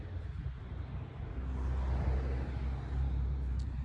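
Road traffic noise from a car, with a low rumble that grows louder about halfway through.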